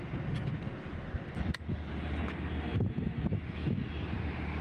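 Wind buffeting the microphone as a fluctuating low rumble over a steady low engine drone, with a few sharp clicks; the loudest click comes a little under one and a half seconds in.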